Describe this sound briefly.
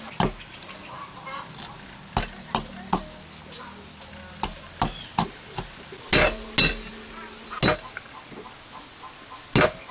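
Cleaver striking a wooden chopping board while cutting ginger.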